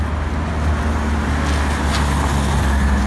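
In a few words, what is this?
traffic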